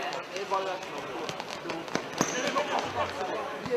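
A futsal ball being kicked and striking the hall floor: a few sharp thuds, the loudest about two and a half seconds in. Voices from players and spectators continue underneath.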